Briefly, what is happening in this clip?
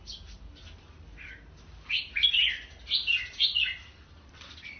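Red-whiskered bulbuls calling in short, high chirping phrases.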